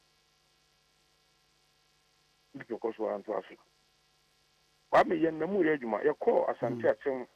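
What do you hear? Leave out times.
Steady electrical mains hum with a buzzy row of even overtones, running under short stretches of a voice that is cut off in the highs like speech over a telephone line.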